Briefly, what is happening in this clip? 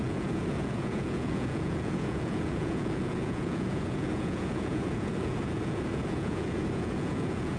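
Boeing 767-300 jet airliner's engines and airflow making a steady low rumble that holds the same level throughout.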